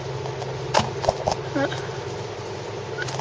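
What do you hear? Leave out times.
Car engine idling as a steady low hum.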